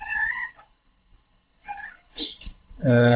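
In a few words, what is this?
cat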